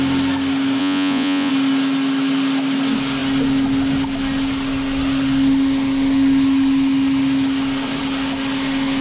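Electric motor and propeller of a hand-held model airplane running flat out, a steady whine at one unchanging pitch, its thrust pushing the kayak along.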